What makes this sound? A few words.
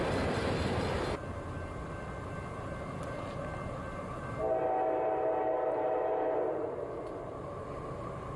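train horn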